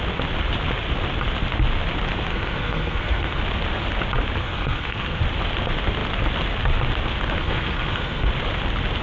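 Steady rain falling on the undergrowth, with scattered sharp ticks, the loudest a little under halfway through.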